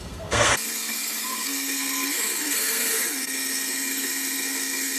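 Electric stand mixer switched on about a second in and running at speed setting 6, beating an egg into cake batter. Its motor hum holds steady, stepping up and down in pitch a few times.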